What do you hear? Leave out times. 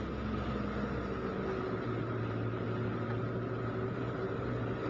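Off-road 4x4's engine heard from inside the cabin, running at low revs in a low gear as it crawls along a shallow, rocky riverbed. The pitch rises and falls gently, with a steady whine above it.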